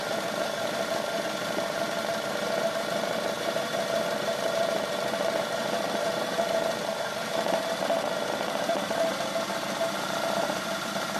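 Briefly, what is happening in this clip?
Sewing machine running steadily, stitching dense satin-stitch embroidery.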